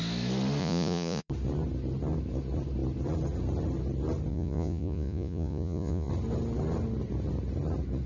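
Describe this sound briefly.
Rally car engines running.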